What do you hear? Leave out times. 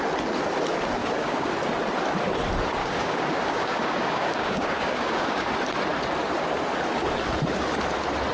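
Shallow mountain creek running over rocks in a steady rush, with a few light clicks now and then.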